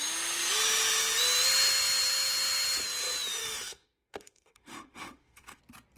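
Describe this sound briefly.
Cordless drill running with a twist bit boring through the top of a plastic bottle.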